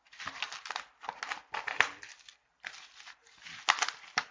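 Plastic bubble wrap crinkling and rustling as it is cut open with scissors and pulled apart, with sharp snips about two seconds in and again near four seconds.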